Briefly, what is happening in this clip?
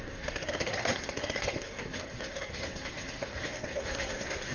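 Footsteps and gear rattle of an airsoft player moving over dry grass.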